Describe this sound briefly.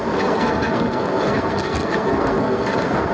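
Bicycle rolling along asphalt: steady tyre rumble mixed with wind on the microphone.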